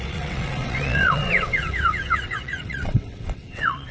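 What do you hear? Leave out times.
A caged sirpu singing: an arched whistled note.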